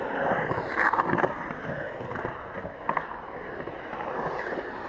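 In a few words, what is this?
skateboard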